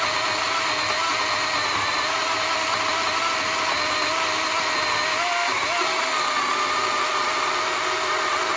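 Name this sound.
chainsaw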